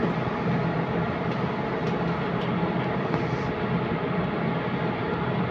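Cabin noise inside a moving electric trolleybus: a steady rumble of tyres and running gear with a faint, even whine from the drive.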